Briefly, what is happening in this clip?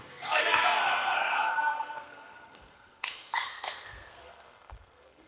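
Dodgeballs being thrown and hitting the hardwood gym floor and players, several sharp smacks that ring on in the hall.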